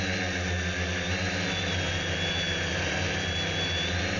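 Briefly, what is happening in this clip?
Quanum Venture quadcopter's electric motors and propellers spinning up.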